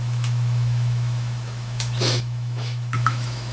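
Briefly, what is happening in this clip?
Steel knife and fork scraping and clicking against a ceramic plate while cutting food: a few light scrapes and clinks.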